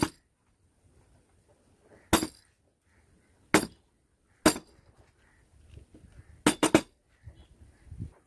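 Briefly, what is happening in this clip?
A wood-carving chisel being struck to cut wood.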